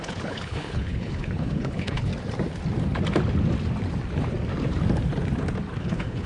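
Wind buffeting the microphone over choppy sea, with small waves lapping against a plastic fishing kayak and scattered light clicks and splashes.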